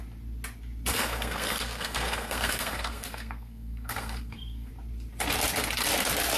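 Plastic shredded-cheese bag crinkling and rustling as cheese is shaken out of it into a bowl of batter, in two spells: from about half a second in for a few seconds, and again near the end.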